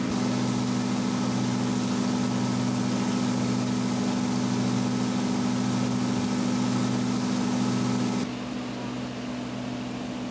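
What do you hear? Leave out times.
Steady engine drone running throughout.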